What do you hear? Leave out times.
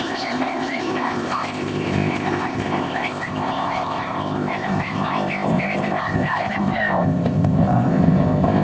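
Several speedway solo motorcycles' single-cylinder engines racing, their pitch rising and falling over and over as the riders open and close the throttle around the track.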